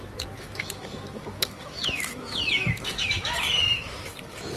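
Crisp fried chicken skin crackling in a few sharp crunches as it is bitten, then a bird calling with a quick series of falling whistled notes, the loudest part, for about two seconds near the middle.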